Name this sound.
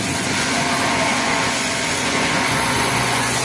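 sewing machine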